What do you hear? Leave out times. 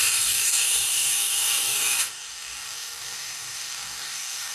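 Handheld angle grinder with a diamond disc cutting a ceramic tile: a steady, high-pitched grinding whine.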